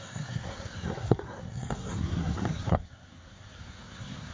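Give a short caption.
Low rumbling noise on the phone's microphone with a few light clicks as the phone is handled and moved in close.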